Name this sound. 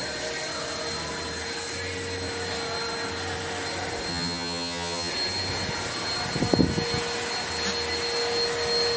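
hum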